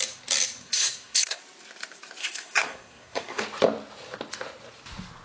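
Hand ratchet loosening the bolts of a motorcycle's air filter housing, the pawl clicking in short bursts on each back-swing, several in quick succession at first and then a few more spaced out.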